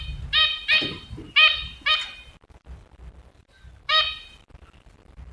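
White zebra finch calling: about six short, evenly pitched calls in quick succession, roughly two a second, then a pause and one more call.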